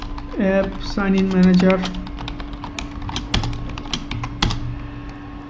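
Computer keyboard keys typed in irregular bursts of clicks as a line of code is entered.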